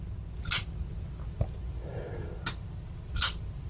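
Sharp metallic clicks from a QSP Penguin folding knife as its blade is worked open and shut by hand: one about a second in, a faint tick, then two more near the end.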